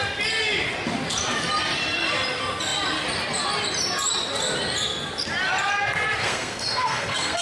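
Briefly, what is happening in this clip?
Voices of spectators and players echoing in a gymnasium during a basketball game, with the ball bouncing on the hardwood court.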